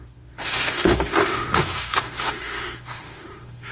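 Cardboard shipping box and packaging handled by hand: the flap pushed back and contents rummaged through, giving a few short scrapes, rustles and taps in the first half, then fading to faint handling noise.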